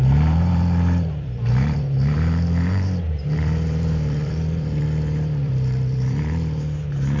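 Off-road 4x4 vehicle's engine revving under throttle. Its pitch drops and climbs again several times, with a steadier stretch in the middle.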